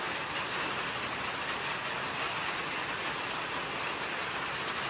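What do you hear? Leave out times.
Steady rain falling, a continuous even hiss with no letup.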